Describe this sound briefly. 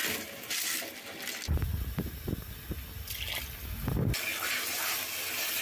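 Kitchen sounds from cooking a filling in a steel pot.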